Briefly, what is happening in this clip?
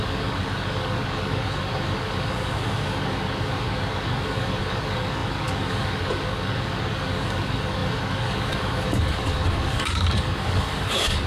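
Steady hum and rush of an electric fan running at the workbench.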